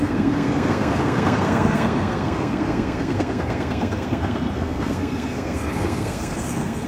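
Double-stack intermodal freight train rolling past at speed: a steady rumble of steel wheels on the rails as the well cars go by.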